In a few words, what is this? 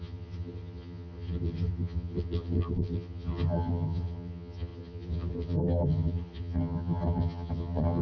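water splashing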